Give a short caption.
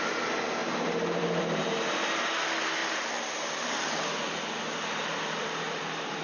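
Diesel multiple-unit train pulling along the platform under power.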